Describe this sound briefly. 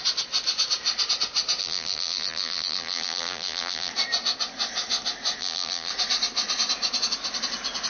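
Live-steam Spur IIm garden-railway freight train running, with rapid, regular clicking of its wagons' wheels on the track.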